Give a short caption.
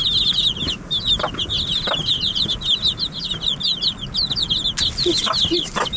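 A brood of chicks peeping nonstop in fast, high cheeps.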